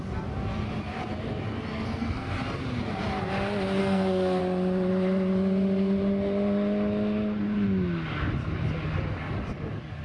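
Peugeot 106 rally car's four-cylinder engine running hard at high revs, its pitch held steady for several seconds, then dropping about seven and a half seconds in as the engine comes off load.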